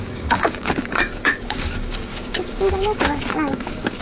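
Knife blade scraping over raw pig skin in short, repeated strokes, cleaning a pig's head. A voice talks over it near the middle.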